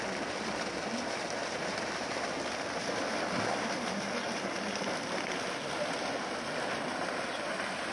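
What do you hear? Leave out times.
Water from a curved stainless-steel pool fountain spout pouring and splashing steadily into a swimming pool, an even rushing noise throughout.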